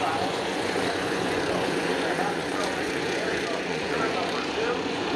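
A field of Bandolero race cars running together as a pack just after the green flag, their small engines merging into a dense, steady drone.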